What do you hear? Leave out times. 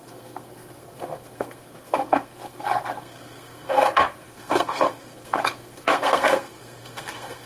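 Fingers pressing and packing potting soil down around herb cuttings, so no air is left: irregular short scratchy rubbing sounds with pauses between them.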